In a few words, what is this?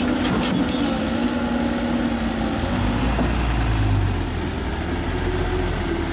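truck engine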